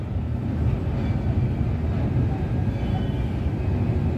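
A train crossing the bridge overhead, a steady low rumble.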